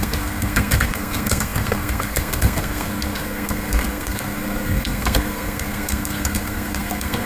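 Typing on a computer keyboard: irregular runs of keystroke clicks, busiest in the first few seconds and sparser after.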